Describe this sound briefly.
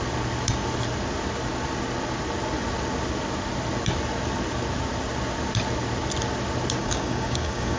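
Lock pick and tension wrench working in the keyway of an American Lock 1100 padlock.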